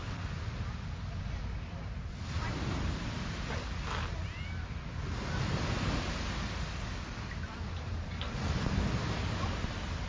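Small waves washing onto a sandy lakeshore, rising and falling in gentle swells, with wind rumbling on the microphone.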